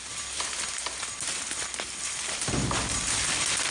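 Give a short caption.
Rustling and crackling of bamboo grass leaves and dry undergrowth as people push through dense forest brush on foot, with many small sharp snaps of twigs and leaves.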